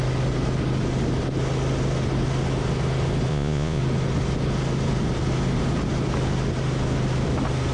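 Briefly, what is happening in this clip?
Yamaha TDM900's parallel-twin engine running at a steady cruise, holding one even drone, with wind buffeting the helmet camera's microphone.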